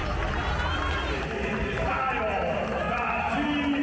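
Arena public-address announcer's voice echoing over steady crowd noise and a low rumble, introducing players as they take the floor.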